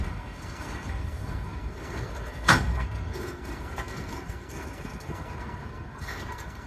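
Loaded freight flatcars rolling slowly past: a steady low rumble of wheels on rail, with one sharp bang about two and a half seconds in.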